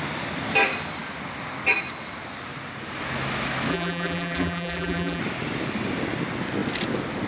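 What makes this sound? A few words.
traffic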